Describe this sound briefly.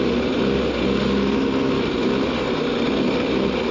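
Several racing kart engines idling together, heard through the onboard camera of a stationary kart, the pitch shifting a little now and then.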